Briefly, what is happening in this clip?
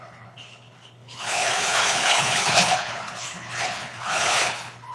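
Small electric RC truck driving.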